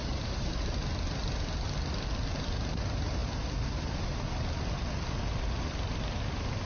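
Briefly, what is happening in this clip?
Sea surf breaking on a beach: a steady noise with a strong low rumble.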